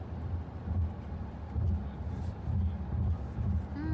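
Low rumble inside a car cabin, with irregular low swells.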